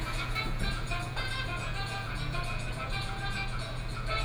Living Mall京華城, Taipei City - Elevator
In the Elevator, Sony PCM D50 + Soundman OKM II